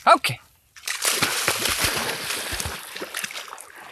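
A brief shout, then a dog splashing and sloshing through shallow pond water for about two seconds, starting about a second in.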